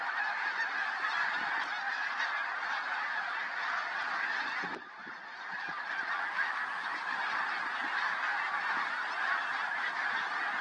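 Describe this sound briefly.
A huge flock of snow geese in flight, hundreds of birds calling at once in a dense, unbroken chorus of honks.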